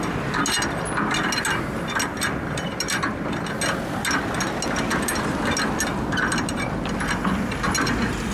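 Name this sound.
ratchet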